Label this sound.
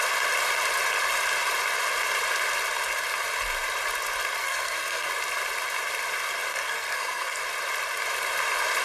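static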